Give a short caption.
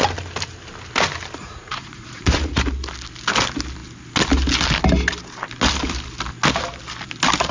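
Split firewood logs knocking together as they are stacked.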